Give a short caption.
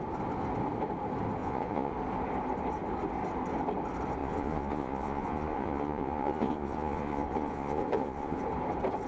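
Running noise aboard a motor car of a refurbished JR East E217-series electric commuter train at steady speed: a constant rumble of wheels on rail with a steady whine from the traction motors and gearing.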